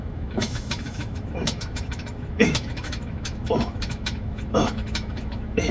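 A man exhaling hard with a short falling grunt on each bodyweight dip, about one a second, as he grinds through a long set of reps.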